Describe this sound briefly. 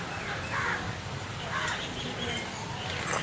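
Crows cawing, several short harsh calls one after another.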